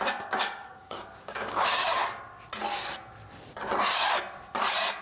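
A metal scraper rasping across a hot steel griddle top in several long strokes, scraping loosened food residue off the cooking surface.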